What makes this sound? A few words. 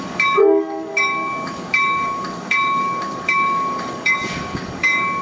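train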